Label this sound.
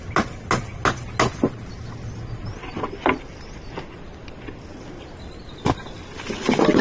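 wood chopping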